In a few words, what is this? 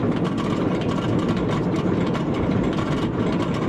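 roller coaster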